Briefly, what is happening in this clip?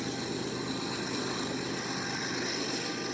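A freight train moving away from a grade crossing, its noise slowly fading, while the crossing signal's bell rings steadily.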